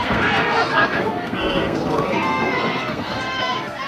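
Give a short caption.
Several voices shouting and calling over one another during lacrosse play, with no clear words standing out.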